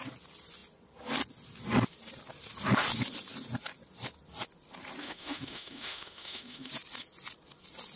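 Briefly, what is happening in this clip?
Clear plastic shrink wrap crinkling and tearing as it is slit with a blade and pulled off a hard plastic case, in irregular crackles and rustles.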